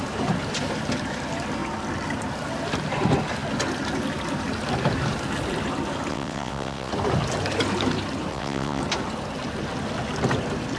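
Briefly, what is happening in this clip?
Wind buffeting the microphone and water washing against the hull of an offshore fishing boat, with a few light knocks and clicks scattered through.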